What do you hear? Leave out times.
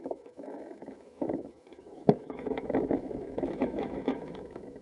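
Rumbling noise from a bicycle on the move, broken by several sharp knocks.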